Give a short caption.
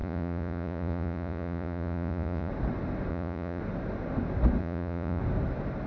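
Car being driven: steady road and engine noise, with a few brief clicks and a knock now and then.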